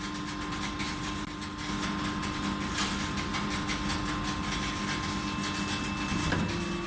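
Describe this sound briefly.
Steady hum of a die forging hammer cell's machinery, with several held tones, starting after a brief silence.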